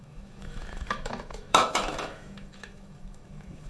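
Small knocks and clatter of objects being handled and set down, with one sharp, louder knock about one and a half seconds in.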